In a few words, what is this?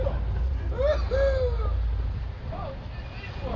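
human voice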